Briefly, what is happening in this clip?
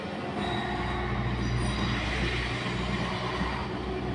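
Translink diesel multiple unit passing at close range, its engine running and its wheels rolling over the rails, with brief high wheel squeals.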